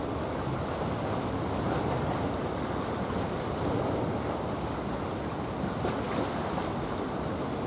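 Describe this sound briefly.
Steady rushing of wind and water, with waves washing and wind on the microphone; no distinct engine tone stands out.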